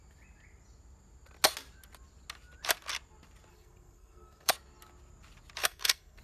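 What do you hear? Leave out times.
Battery-powered toy M416 gel-bead blaster firing single shots in semi-auto mode.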